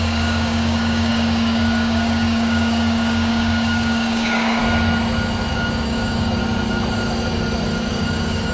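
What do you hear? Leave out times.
Acctek AKM1325C automatic-tool-change CNC router running: a steady motor whine over a low hum that cuts in and out as the axes move. There are two sharp clicks.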